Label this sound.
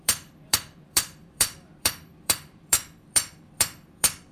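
hammer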